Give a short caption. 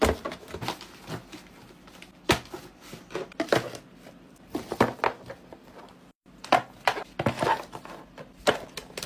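Foil sheet-mask sachets rustling and crinkling as they are handled, with repeated sharp taps and knocks as stacks of packets are squared up and set into a drawer.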